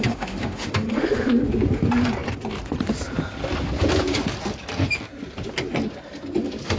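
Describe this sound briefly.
Domestic pigeons cooing in repeated wavering calls, the courting males of nesting pairs, with scattered knocks and clicks.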